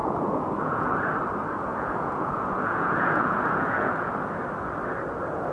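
A DJI Phantom 1 quadcopter's motors and propellers in flight, heard from the GoPro mounted on it as a steady, muffled rush that swells and eases a little.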